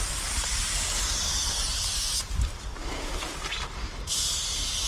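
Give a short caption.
Aerosol spray paint can hissing as a black outline is sprayed onto a concrete wall.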